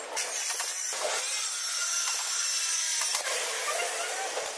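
Handheld corded electric power tool running, starting about half a second in with a high whine and dying down after about three seconds.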